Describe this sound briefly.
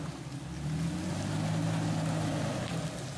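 A 4x4's engine pulls under throttle on an off-road climb.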